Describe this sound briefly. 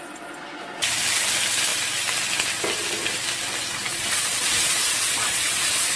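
Sliced red onions sizzling as they fry in hot oil in a metal pan, with a metal spoon stirring and scraping through them.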